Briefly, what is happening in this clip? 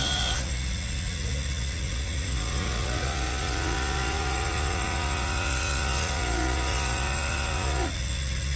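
An electric power tool running steadily, with a strong motor hum, of the kind used to strip rust from the saw's iron blade.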